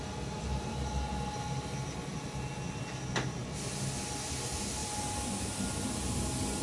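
Radonett A1UV radon aerator running: a steady hum with a faint high tone and an even hiss from its water stirring and venting airflow. A single click comes a little before three and a half seconds in, and right after it the hiss grows louder and brighter.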